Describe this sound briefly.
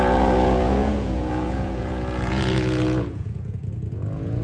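Off-road racing UTV engine revving under load, its pitch wavering up and down as the throttle is worked.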